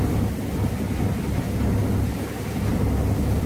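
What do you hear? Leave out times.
Boat under way: engine running steadily with water rushing past and wind rumbling on the microphone.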